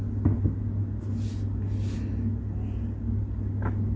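Steady low background hum, with two light taps, one about half a second in and one near the end, and a couple of brief rustles between them from handling the tablet.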